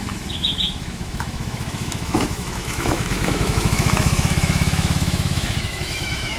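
A small automatic motor scooter's engine running as it rides past close by, getting louder for a few seconds and then fading as it moves off.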